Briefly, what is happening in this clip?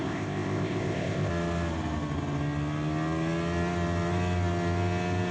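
A 1974 Polaris Electra snowmobile's 340 cc two-cylinder, air-cooled two-stroke engine under way.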